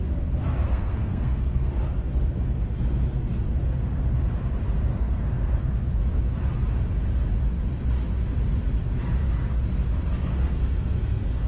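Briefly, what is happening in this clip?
A freight train car rolling along, heard from on board: a steady, loud rumble of wheels on rail, with scattered clanks and rattles.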